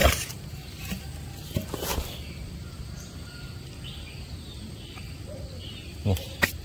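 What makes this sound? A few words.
hoe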